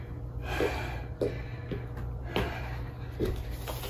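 A woman breathing hard, several short audible breaths, worn out in the middle of a set of Navy Seal burpees.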